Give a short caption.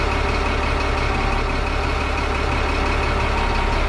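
GMC C7500 digger truck's engine idling steadily, heard from inside the cab.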